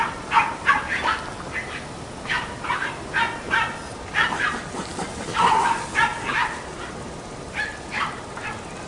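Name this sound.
puppy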